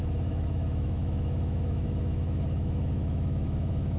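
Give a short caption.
Harley-Davidson Fat Boy Lo's V-twin engine and exhaust running steadily while cruising down the road at an even speed.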